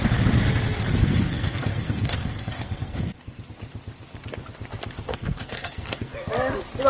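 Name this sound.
motorcycle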